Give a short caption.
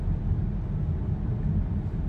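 Steady low road and engine rumble inside the cabin of a moving car, with a couple of faint ticks.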